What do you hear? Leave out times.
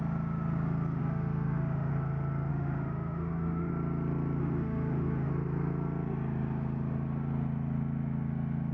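Engine of a Thomas 25GT mini tracked skid steer running steadily while the machine stands still.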